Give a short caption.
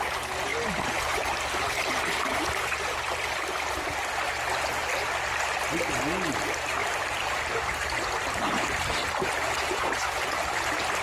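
Shallow river running over rocks.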